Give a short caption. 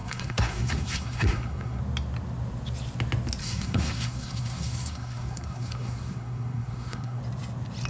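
Small metal carburettor parts and tools clicking and knocking on a workbench during a strip-down.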